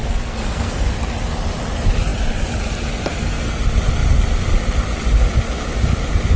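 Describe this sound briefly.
Steady rush of water from a pond's spray fountain, with a steady low hum and uneven low rumbling underneath.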